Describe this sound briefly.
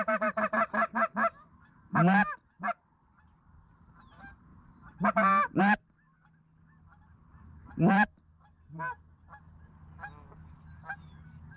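Goose calling blown on a hunter's goose call.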